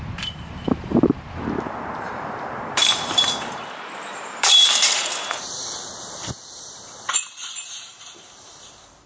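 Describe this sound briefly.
Disc golf discs striking the chains of a metal basket.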